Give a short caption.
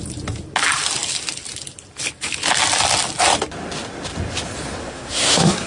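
Slime being squeezed and pulled by hand, crinkling, crackling and tearing. It includes a pink slime with a hard cracked coating crunching as it breaks, and foam-bead slime crunching as fingers dig in.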